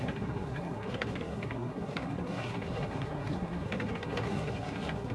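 Vehicle driving on a wet, sloppy gravel road: a steady rumble of tyres on the road surface with rapid scattered ticking of grit and spray against the body.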